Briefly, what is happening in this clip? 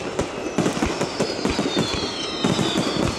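Fireworks display: a dense barrage of aerial shells bursting.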